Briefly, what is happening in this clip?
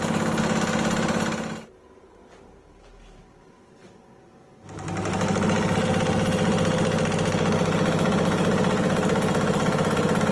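Antique belt-driven 35mm projector mechanism running steadily.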